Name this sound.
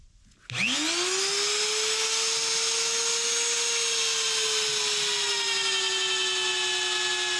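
magnetic drill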